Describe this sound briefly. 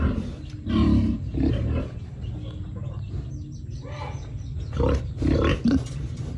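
Domestic pigs in a pen grunting and squealing over and over, short calls with a few drawn-out squeals that rise and fall in pitch.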